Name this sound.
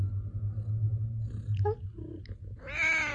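cat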